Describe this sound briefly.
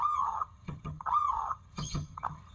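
Zebra dove (perkutut) cooing loudly.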